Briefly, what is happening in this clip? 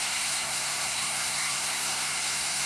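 Homemade vibrating topsoil screener running: a loud, steady machine noise that does not change for the whole stretch.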